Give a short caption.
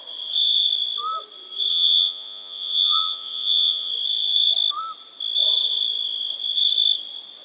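Crickets chirping in a dense chorus.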